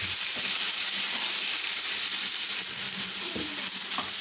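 Oil sizzling steadily around a whole marinated fish shallow-frying uncovered in a nonstick pan, with a few faint crackles.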